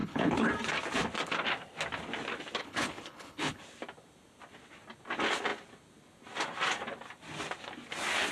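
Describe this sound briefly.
Rustling and crinkling handling noise with scattered clicks and taps, coming and going in irregular bursts.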